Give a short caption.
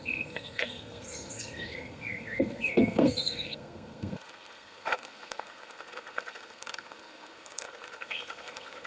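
Small birds chirping and twittering throughout, with scattered sharp clicks and knocks from aluminium engine parts and a screwdriver being handled on a workbench.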